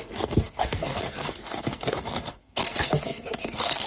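Cardboard shoebox being handled and tissue-paper wrapping crinkled and torn open by hand, as a run of irregular rustles and crackles. After a brief break near two and a half seconds in, the rustling and tearing turns louder and denser.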